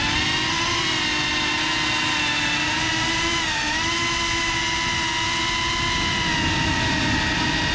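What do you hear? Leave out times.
FPV quadcopter's brushless motors and propellers whining steadily.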